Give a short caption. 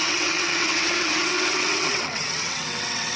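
Small electric gear motors of a Huina radio-controlled toy excavator whining as the boom, arm and bucket move.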